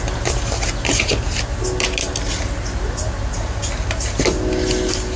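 Tarot cards being handled and dealt onto a stone board: faint scattered clicks and taps, with a couple of sharper ones about two seconds in.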